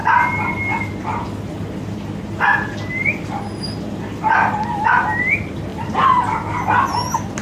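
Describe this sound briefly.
Doberman puppy yapping in short, high barks again and again.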